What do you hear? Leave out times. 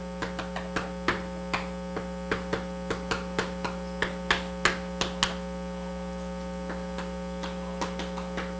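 Chalk tapping against a blackboard in short, irregular strokes while writing, over a steady electrical hum.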